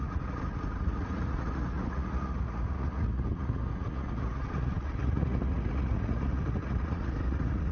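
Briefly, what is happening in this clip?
Honda CRF250 Rally's single-cylinder engine running steadily while the bike cruises, under a dense low rush of wind and road noise, with faint whining tones that drift slowly up and down in pitch.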